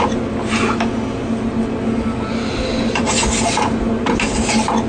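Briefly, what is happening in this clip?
Thin wooden sticks of a small lattice frame clicking, tapping and rubbing against each other and the wooden workbench as they are handled by hand, in several irregular bursts, over a steady low hum.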